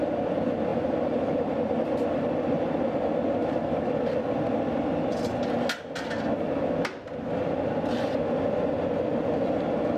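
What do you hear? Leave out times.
Gas forge burner running steadily while hatchet heads are heat-treated, with a few scattered clinks of steel tongs and hot steel heads.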